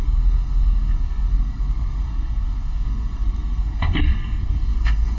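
Snooker balls on the table during a shot: three sharp clicks, the first and loudest about four seconds in and the others about one second and half a second after it, over a low steady arena hum.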